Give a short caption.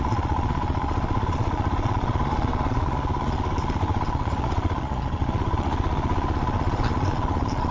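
Royal Enfield Himalayan's single-cylinder engine running steadily while the bike is ridden along a dirt trail, with occasional faint knocks and clatter from the rough ground.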